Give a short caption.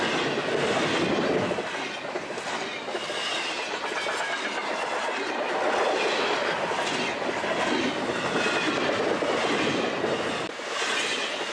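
Freight train of double-stack intermodal well cars, with a few flatcars and tank cars, rolling past at track speed: a steady rumble of steel wheels with rhythmic clicking over the rail joints.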